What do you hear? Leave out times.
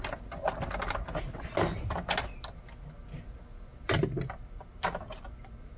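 Plastic parts of a Lionel Superliner passenger car clicking, rattling and scraping as it is worked apart by hand, with a handful of sharp clicks scattered through.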